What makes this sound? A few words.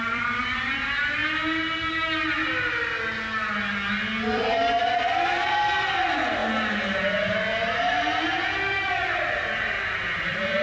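live band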